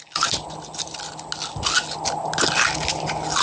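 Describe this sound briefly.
Glossy pink slime being squeezed and pulled out of a clear plastic cup by hand, making dense sticky crackles and clicks. A few sharp single clicks of the plastic cup come first.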